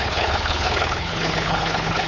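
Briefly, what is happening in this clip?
Ford 555 backhoe's diesel engine running at idle, its note shifting a couple of times as the front bucket and backhoe arm are lowered.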